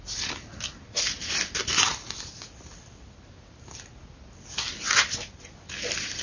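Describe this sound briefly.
Small plastic zip bags of round diamond-painting beads crinkling as they are handled, in two faint spells of rustling.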